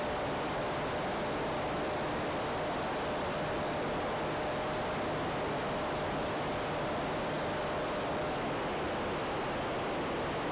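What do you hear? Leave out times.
Onboard audio from a model P-47D Thunderbolt's cockpit camera in flight: a loud, steady rush of propeller wash and wind over the microphone.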